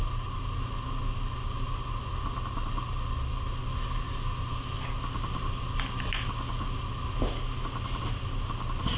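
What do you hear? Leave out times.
Steady mechanical hum, like a fan or motor running in a small room.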